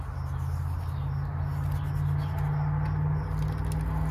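A steady low hum with faint, evenly repeating high chirps, about two or three a second, over it.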